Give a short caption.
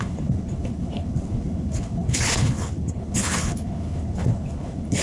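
Silicone spatula stirring and scraping a crumbly flour dough around a stainless steel bowl, working in an egg: short, irregular strokes with a couple of sharp clicks of the spatula against the bowl.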